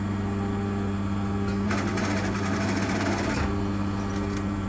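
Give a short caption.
Brother industrial sewing machine stitching a neckline.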